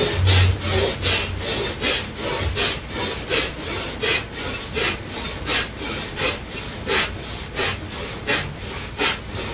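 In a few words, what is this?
breathing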